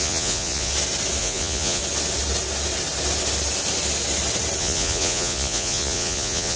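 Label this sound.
paint spray gun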